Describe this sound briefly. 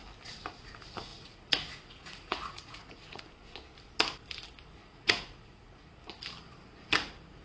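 Block-heeled sandals tapping on a terrazzo floor as the wearer steps and shifts her feet: irregular light clicks, with about four sharper knocks.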